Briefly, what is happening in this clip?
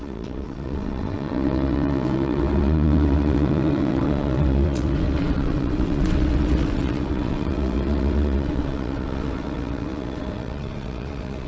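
Mercedes-Benz O530 Citaro city bus's diesel engine heard from inside the moving bus, its note rising and falling as it pulls away and changes speed.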